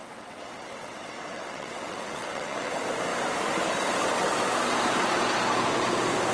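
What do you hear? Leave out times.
Class 170 Turbostar diesel multiple unit running past on the rails, its underfloor diesel engines and wheels making a steady drone.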